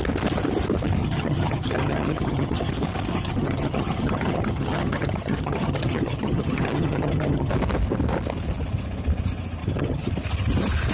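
Wind buffeting the microphone over the low rumble of a moving road vehicle; a louder hiss comes in near the end.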